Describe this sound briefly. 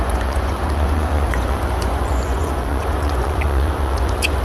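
River water flowing and lapping close to the microphone, with small scattered splashes and drips over a steady low rumble.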